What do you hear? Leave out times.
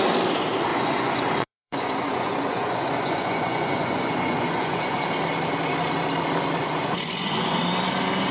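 Diesel engine of a 2003 Mack RD688S tandem-axle dump truck running steadily.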